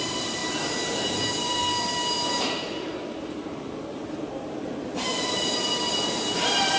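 High-pitched whine of a workshop power tool running, cutting off sharply about two and a half seconds in and starting again just after five seconds.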